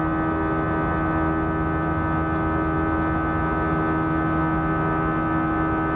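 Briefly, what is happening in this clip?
Airbus A319 jet engines heard from inside the cabin: a steady drone with many fixed whining tones.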